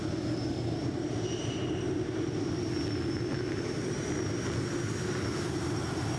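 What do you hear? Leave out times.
A competition pulling tractor running at full power.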